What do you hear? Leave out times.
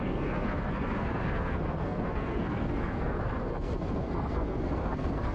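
Wind buffeting a moving microphone: a loud, steady rush with heavy rumble.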